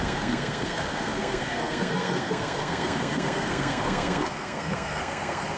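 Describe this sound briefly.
Steady rush of a forest stream and waterfall, water pouring and splashing over rocks.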